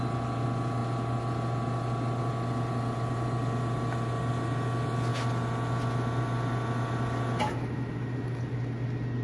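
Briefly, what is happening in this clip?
Espresso machine pump running while it pulls a programmed single shot of espresso for a dose calibration. It makes a steady whining hum over a low drone.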